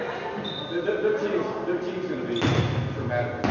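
A volleyball striking twice, about a second apart, each sharp smack echoing around a large gymnasium over the players' distant chatter.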